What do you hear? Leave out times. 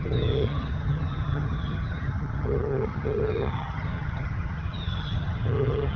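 Telephone ringback tone of the Indian kind.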